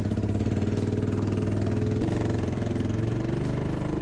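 Engine of a 300cc two-seater ATV running steadily at low speed as the quad is ridden slowly.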